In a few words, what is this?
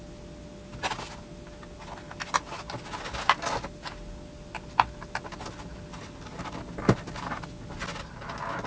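wire cutters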